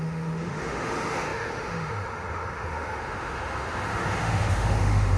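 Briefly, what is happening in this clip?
A 1972 Chrysler New Yorker Brougham's 440 cubic-inch (7.2-litre) V8 drives up and past, growing louder.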